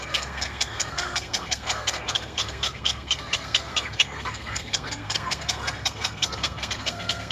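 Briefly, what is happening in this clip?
Birds calling: many short chirps over a fast, continuous ticking chatter.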